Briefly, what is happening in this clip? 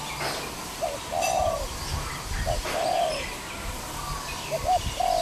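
Spotted dove cooing: short soft coos repeated in groups of two or three. Faint chirps from small birds sound in the background.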